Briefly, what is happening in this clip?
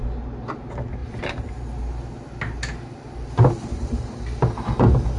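Light clicks and knocks of a plastic olive-oil jug and a nonstick frying pan being handled on an electric stovetop.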